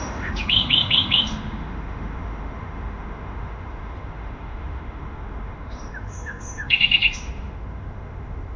Kiefholzstraße / Mergenthalerring, Berlin - late Nightingale
on my way home I've heard this late Nightingale. The singers in June usually are lone males who couldn't manage to mate.
(SD702, AT BP4025)
Berlin, Germany, 15 June 2019